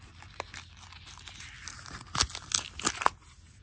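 Thick sticker-covered paper pages of a spiral-bound journal being turned and handled: rustling and crinkling, with a few sharp crackles about two to three seconds in.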